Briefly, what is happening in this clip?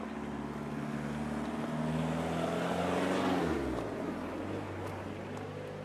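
A car driving past.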